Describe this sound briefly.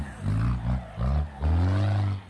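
Off-road jeep engine revving hard in repeated bursts while the jeep claws up a steep dirt slope.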